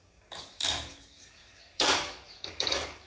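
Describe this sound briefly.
Stick-type gas lighter clicking at a gas stove burner and a metal kadhai set down on the burner grate.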